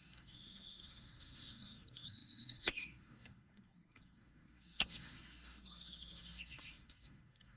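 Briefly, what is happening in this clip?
Female white-eye (pleci) calling: clusters of short, high, downslurred chirps with uneven gaps between them.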